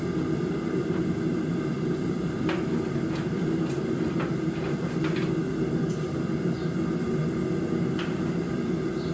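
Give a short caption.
Gas forge burner running: a steady low rushing rumble with a few faint clicks.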